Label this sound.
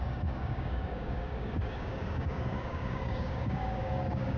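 footsteps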